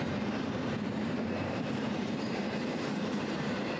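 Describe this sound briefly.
Cars of a double-stack intermodal freight train rolling past close by: a steady rumble of steel wheels on the rails.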